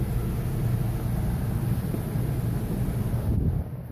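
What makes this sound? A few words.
vehicle cabin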